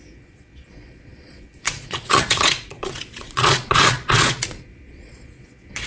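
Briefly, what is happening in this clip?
A small metal part of an N scale model car sanded by hand, rubbed back and forth on a sheet of sandpaper.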